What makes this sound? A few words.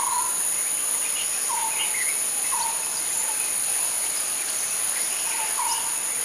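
insects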